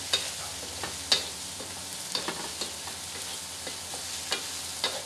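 A metal spatula scraping and clinking against a steel wok while aromatics fry in hot oil with a steady sizzle. The sharp clinks come irregularly, several times a second at most.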